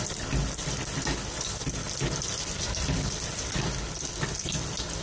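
Batter-coated potato bondas (batata vada) deep-frying in hot oil: a steady bubbling sizzle with frequent sharp crackles.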